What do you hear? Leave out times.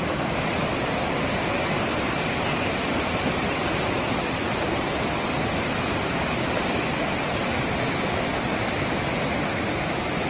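River rapids rushing over rocks below a railroad trestle: a steady, unbroken rush of water.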